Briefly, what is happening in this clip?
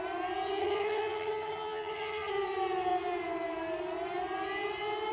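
Air-raid siren wailing.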